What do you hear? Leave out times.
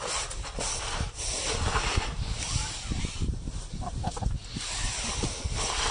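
Dry chicken scratch (cracked corn and mixed grain) rustling and pattering as a hand scoops it in a rubber feed tub and scatters it on the ground, with many small quick ticks.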